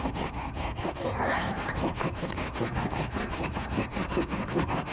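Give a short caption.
Folding pruning saw cutting through a dead branch by hand: a long run of quick, even back-and-forth rasping strokes.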